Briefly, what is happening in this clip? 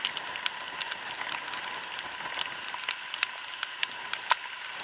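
Riding a Suzuki Address 110 scooter through slow traffic in the rain.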